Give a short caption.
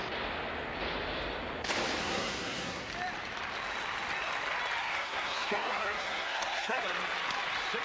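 A crowd of spectators cheering, shouting and applauding.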